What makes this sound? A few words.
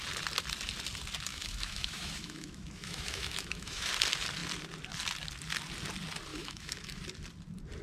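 footsteps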